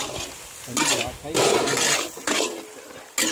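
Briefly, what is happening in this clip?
Eggs and cabbage sizzling in a large iron kadai while a long metal spatula scrapes and stirs around the pan in rapid, irregular strokes, the iron ringing faintly at times.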